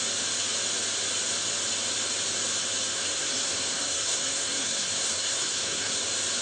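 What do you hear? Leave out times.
Hoover Dynamic Next DXA610IW3 washing machine taking in water for the last rinse of its Wool & Silk cycle: a steady hiss of incoming water with a low steady hum.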